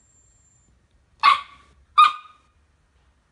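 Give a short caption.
Small white fluffy spitz-type dog giving three short, sharp barks.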